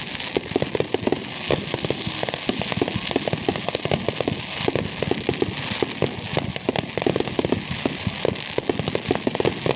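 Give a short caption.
Fireworks grand finale barrage: aerial shells bursting in rapid, overlapping bangs and crackling.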